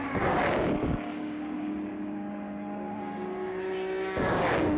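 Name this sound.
race car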